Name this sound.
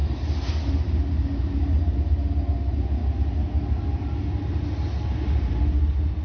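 train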